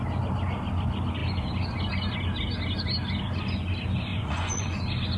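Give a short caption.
Small birds chirping in quick runs of short repeated notes, over a steady low background rumble.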